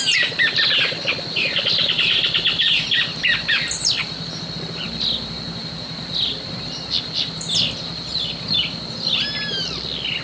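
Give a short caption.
Several wild birds calling over a steady high insect buzz.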